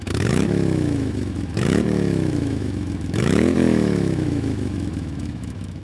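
An engine revved three times: each rev climbs quickly in pitch and then slowly winds down.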